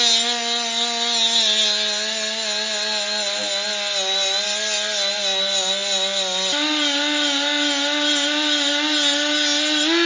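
Milwaukee M12 cordless die grinder set to about 15,000 RPM, a 60-grit aluminum oxide flap disc grinding through the mill scale on raw hot-rolled steel: a steady motor whine over the rasp of the disc on the metal. The whine steps up in pitch about six and a half seconds in.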